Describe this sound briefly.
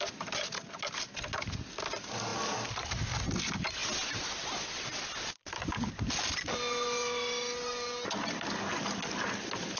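Hand and tool work on timber: repeated knocks, clatters and rattles, changing abruptly several times.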